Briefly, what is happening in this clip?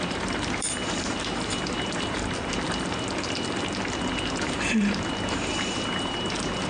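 Sukiyaki broth simmering in a donabe clay pot on a gas burner, a steady hiss of small bubbles.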